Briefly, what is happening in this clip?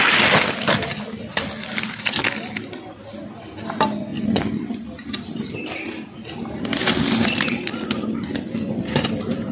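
Rustling and snapping of brush and twigs.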